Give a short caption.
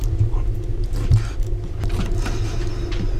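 A steady low rumble and hum, with scattered light knocks and clatter from handling kitchen utensils and food.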